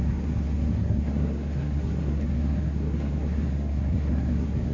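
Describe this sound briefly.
Boat engine running steadily at cruising speed: a loud, even low drone that holds unchanged throughout.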